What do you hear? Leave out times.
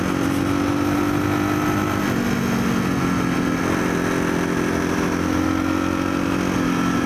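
Yamaha XT225's single-cylinder four-stroke engine running under way on the road.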